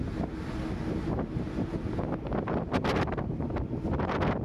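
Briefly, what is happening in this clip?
Wind buffeting the phone's microphone on the open deck of a moving ferry, over the ship's steady low rumble with a faint hum. The sound breaks off sharply and resumes at three points.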